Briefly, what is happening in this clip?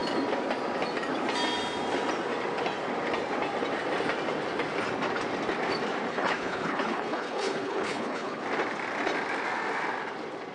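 Diesel switcher locomotive and its train rolling slowly past close by, wheels clicking over the rail joints with a few brief squeals.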